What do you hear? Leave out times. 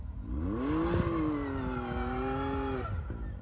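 Side-by-side UTV engines running and revving while driving through deep snow.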